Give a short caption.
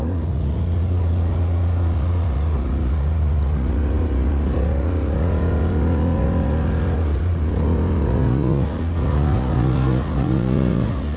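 Off-road vehicle engine running under throttle, its pitch climbing and dropping again and again as it revs up and eases off, over a steady low drone.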